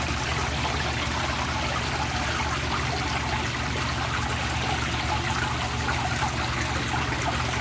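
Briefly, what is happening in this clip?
Water pouring into a koi tank and splashing steadily on the surface.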